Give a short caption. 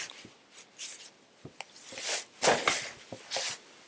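Hands gripping and working sock-covered feet during chiropractic foot adjustments: short strokes of fabric rustling against socks and skin, with a few faint clicks.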